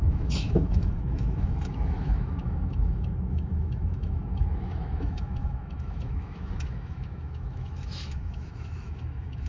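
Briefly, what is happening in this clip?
Steady low road and engine rumble heard inside a moving car's cabin.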